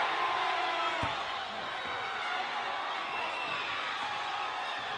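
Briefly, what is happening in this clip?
Live basketball game sound in school gyms: the ball bouncing on the hardwood court over voices and crowd noise.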